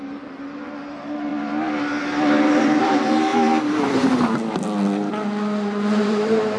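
Rally car engine at high revs as the car comes up the road and passes close by, the revs climbing, dropping briefly about halfway through, then held high again. A short sharp crack sounds about four and a half seconds in.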